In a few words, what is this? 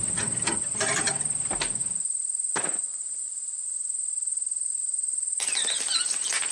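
chirping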